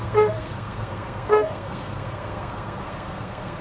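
Drive-thru ordering touchscreen kiosk beeping twice, about a second apart, each beep a short two-note chirp stepping up in pitch as toppings are tapped. A steady low hum from the waiting car runs underneath.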